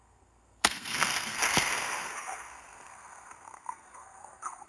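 A single rifle shot about a second in, a sharp crack followed by a rolling echo that fades over about two seconds, with a fainter second crack about a second after the shot.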